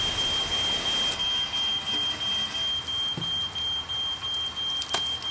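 A fire alarm sounding one steady high-pitched tone over the hiss of fire sprinklers spraying water, with a single knock near the end.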